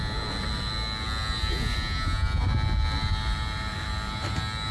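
Electric hair clippers running with a steady buzz while shaving a head.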